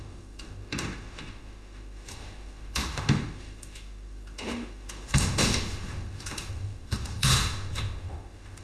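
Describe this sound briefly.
Irregular clicks, snips and clinks of cutters and hand tools working on a CRT television's metal chassis and circuit board as its cables are cut.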